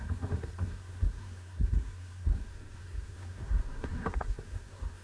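Keyboard typing and mouse clicks picked up as irregular soft low thumps and short clicks, over a steady low electrical hum.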